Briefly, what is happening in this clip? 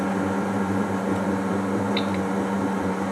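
Steady low electrical hum, with a few faint ticks.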